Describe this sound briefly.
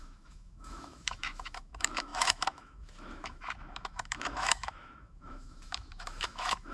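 Footsteps crunching through dry leaf litter, coming in irregular clusters of crackles and rustles.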